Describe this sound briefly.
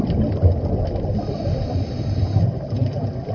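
Uneven low rumble of a boat's engine running on open water, mixed with wind buffeting the microphone.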